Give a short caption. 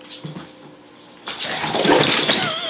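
Two house cats fighting.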